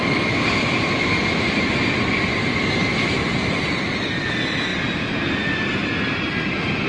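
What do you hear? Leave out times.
B-52H bomber's eight TF33 turbofan jet engines running at taxi power, a steady loud jet whine with high tones that slide slightly lower at times.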